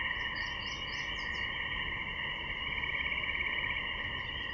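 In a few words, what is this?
owl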